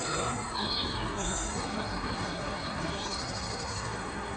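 Outdoor garden ambience: a steady background hum with birds chirping now and then, including a quick run of repeated notes about three seconds in.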